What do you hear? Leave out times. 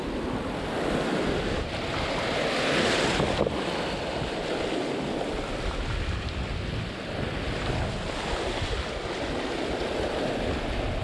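Breaking surf and foaming whitewater rushing around a kayak as it is paddled out through the waves, with wind buffeting the microphone. Several louder surges come as waves break over the boat.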